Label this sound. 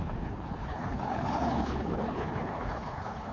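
car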